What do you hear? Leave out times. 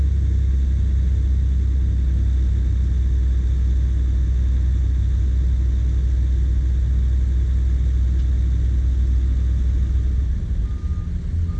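Heavy diesel engines of tipper trucks running as they tip loads of earth, with a deep steady engine note.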